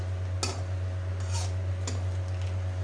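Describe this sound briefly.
A spatula scraping and stirring in a metal wok, with a few sharp clinks of metal on metal, over a steady low hum.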